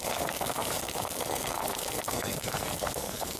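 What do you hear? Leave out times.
Water bubbling at a steady boil in a black enamel pot hung over a campfire, with the fire's small crackles and pops scattered through it.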